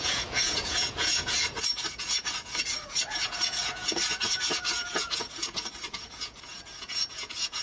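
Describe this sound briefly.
A broad-bladed knife scraping the green outer skin off a fresh bamboo pole in quick, repeated rasping strokes.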